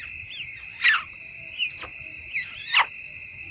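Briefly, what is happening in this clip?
Crickets chirring steadily in a night-time chorus.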